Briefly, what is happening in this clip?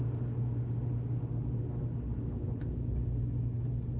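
Turboprop airliner's engines and propellers at takeoff power, heard from inside the cabin: a loud steady drone with a deep hum, through the takeoff roll and climb-out.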